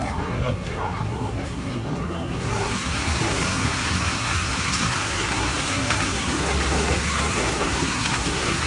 Voices and Entertainers in Central Park, New York, USA - Voices and Street Entertainers
Out of Loebs Boathouse Cafe then a brisk walk through street entertainers while catching glimpses of conversations. Mix Pre 3 + 2 Beyer lavaliers.